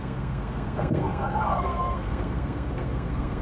Berlin: Vermessungspunkt Maybachufer / Bürknerstraße - Klangvermessung Kreuzkölln ::: 20.09.2013 ::: 13:22